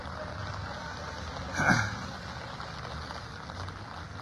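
Steady outdoor background noise, with one brief throaty vocal noise from a person close to the microphone about two seconds in, falling in pitch, like a short throat-clear or exhale.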